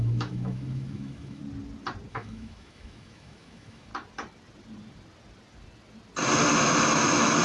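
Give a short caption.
A few faint clicks of buttons pressed on a tower speaker system.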